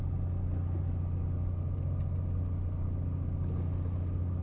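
Fishing boat's engine running steadily, a loud low hum with even overtones.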